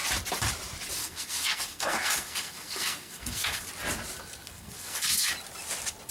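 A large plywood deck sheet and a foam block being shifted around inside a fibreglass boat hull, giving an irregular run of scraping, rubbing and knocking. The longest, loudest scrape comes about five seconds in.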